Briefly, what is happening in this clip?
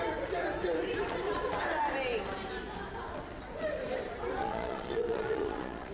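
Many children's voices chattering at once, overlapping and unintelligible, in a large gym, with the light footfalls of a group jogging on the wooden floor.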